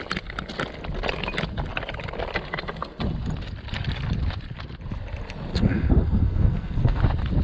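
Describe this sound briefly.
Mountain bike descending a rough trail: tyres running over stones.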